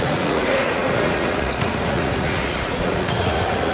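Indistinct crowd chatter echoing in a gymnasium, with a few brief high squeaks of sneakers on the hardwood floor.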